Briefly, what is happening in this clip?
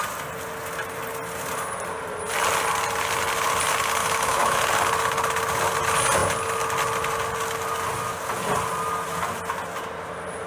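John Deere compact track loader with a forestry mulcher head running, its spinning drum giving a steady whine while it grinds Brazilian pepper tree brush into mulch, the noise swelling and easing as it bites into the wood.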